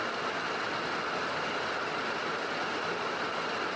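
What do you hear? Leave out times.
Steady rain falling, a constant even hiss with no let-up.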